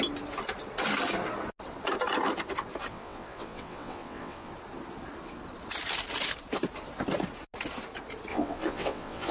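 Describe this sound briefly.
Clicks, knocks and clatter of hands working on a VW Beetle engine's fan belt, pulley and distributor leads. The sound comes in short bursts, broken by several sudden cuts.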